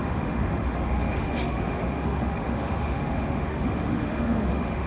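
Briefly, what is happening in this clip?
Steady low rumble and hum of an N700 series Shinkansen (N700A-upgraded 'small a' set) standing at the platform with its onboard equipment running.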